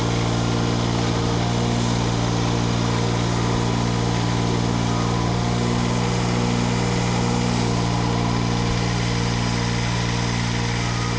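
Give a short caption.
Kubota D722 three-cylinder diesel engine of a Steiner 430 Max tractor running steadily at an even pitch.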